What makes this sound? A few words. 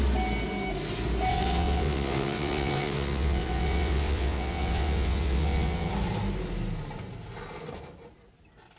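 reversing alarm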